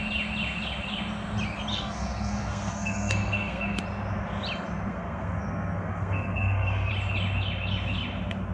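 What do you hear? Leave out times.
Outdoor animal calls.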